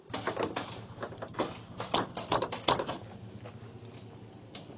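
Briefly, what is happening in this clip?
Wooden 2x6 framing boards knocking and clattering against each other as they are handled and unloaded.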